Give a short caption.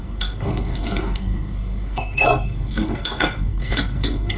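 Metal tongs clinking against a glass pitcher and a tall drinking glass as lemon pieces and mint are moved from one to the other: a string of irregular sharp clinks, several ringing briefly.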